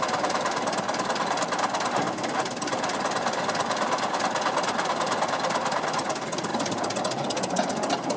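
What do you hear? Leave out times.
Early Holt crawler tractor's large open engine running steadily with a fast, even mechanical clatter.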